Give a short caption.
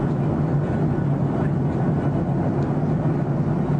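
Steady cabin noise of a Boeing 737 airliner in flight, heard inside the passenger cabin: jet engine and airflow noise as a constant low hum under an even hiss.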